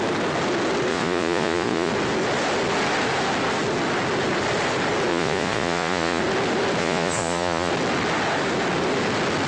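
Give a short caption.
Steady rush of wind and road noise from a moving vehicle.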